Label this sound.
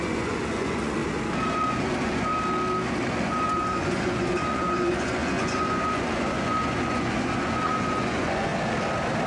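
forestry harvester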